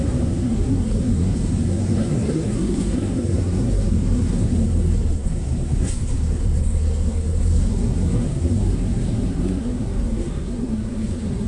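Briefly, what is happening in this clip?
LiAZ-4292.60 city bus driving, heard from inside the cabin: a steady low rumble under an engine and drivetrain tone that rises and falls in pitch several times as the bus speeds up and slows, with occasional short rattles.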